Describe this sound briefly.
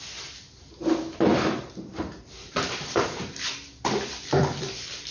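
Unboxing handling noise: clear plastic wrapping and cardboard rustling and crinkling in irregular bursts as the electric chainsaw's parts are pulled from the box.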